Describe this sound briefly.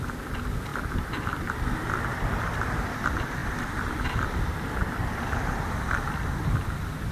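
Steady wind and rolling noise from a bicycle being ridden along a sidewalk, with light irregular clicks and rattles from the bike.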